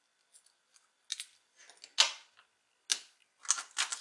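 Sharp little clicks and taps, about five of them with the loudest near the middle, from fingertips pressing the button switches and plastic parts of an opened Sony SBH50 Bluetooth headset.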